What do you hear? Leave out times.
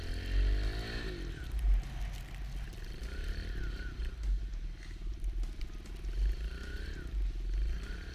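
Kawasaki KLX110's small single-cylinder four-stroke engine running under way through snow, revving up and dropping back several times as the rider works the throttle.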